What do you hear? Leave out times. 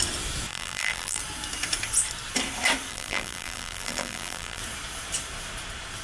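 Scattered metallic clicks, scrapes and knocks of a homemade steel clamp being worked by hand: its threaded eye-bolt screws turning and the clamp and a square steel tube knocking on a steel workbench. A few of the knocks come in short clusters.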